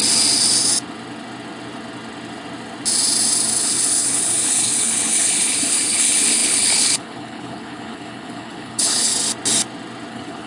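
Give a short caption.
Tiger eye cabochon on a dop stick being ground on a wet, solid 220-grit diamond wheel of a cabbing machine: a hissing grind that comes and goes several times as the stone is rocked against the wheel, over the steady hum of the machine's motor.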